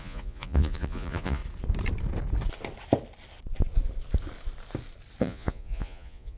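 Plastic bubble wrap crinkling and rustling as wrapped model train locomotives are handled, with scattered light knocks as they are set down on a wooden tabletop.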